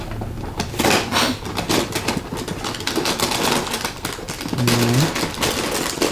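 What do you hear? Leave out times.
A cardboard cereal box being torn open by hand: a run of sharp clicks, rips and crinkling rustles as the top flaps are pulled apart.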